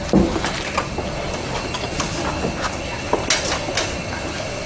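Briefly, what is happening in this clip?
Light handling knocks and clicks of equipment against a hospital bed frame: a few short ones spread out.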